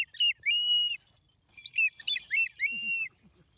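A captured eagle calling at close range: two series of sharp, clear whistled notes that rise then fall, each series ending in a longer held note.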